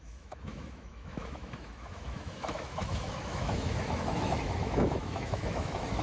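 Southern Class 377 Electrostar electric train approaching and running past close by, its wheels clicking over the track. The rumble and rush grow louder, strongest from about two and a half seconds in as the train draws alongside.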